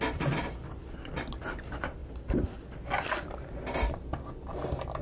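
Small miniature-model pieces being handled and fitted into the model: scattered clicks, taps and brief scrapes, with a sharper knock about two seconds in and another about three and a half seconds in.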